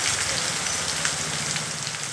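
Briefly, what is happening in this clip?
Heavy rain falling on a street, a steady hiss with fine pattering drops.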